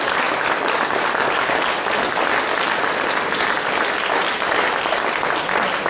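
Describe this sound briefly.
Audience applause for a concert band.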